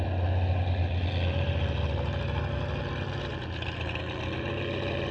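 Demolition derby car engines running in the pits, a loud low rumble that is strongest in the first couple of seconds and then eases, over a steady engine tone.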